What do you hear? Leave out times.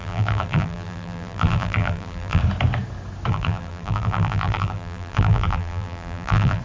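Typing on a computer keyboard: quick runs of key clicks in irregular bursts, broken by short pauses.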